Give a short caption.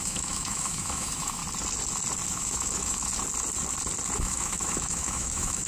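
Steady outdoor background hiss with a constant high-pitched band.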